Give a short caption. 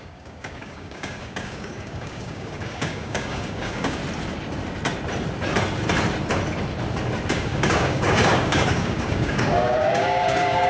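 Steam whistle of the Em 710-46, an Э-class 0-10-0 steam locomotive, sounding a chord of several tones.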